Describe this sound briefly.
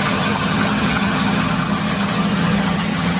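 John Deere S690 combine harvester running at work in a corn field: a steady, loud machine noise of engine and threshing.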